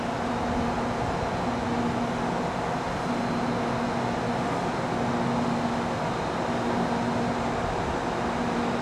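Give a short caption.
Railway electric locomotive humming steadily at a station, with a low tone pulsing slowly on and off.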